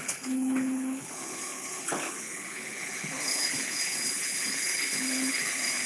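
Dental handpiece starting up about three seconds in: a steady high-pitched whine over a hiss, working in a child's mouth. Before it, light clicks of instruments and two short low tones.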